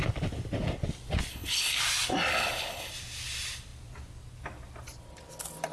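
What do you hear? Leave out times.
Metal hand tools clinking, rattling and scraping in irregular clicks and knocks during work on the underside of a car's rear differential.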